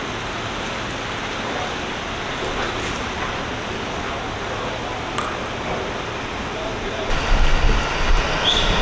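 Steady outdoor background noise with no clear single source. About seven seconds in, a louder, uneven low rumble begins.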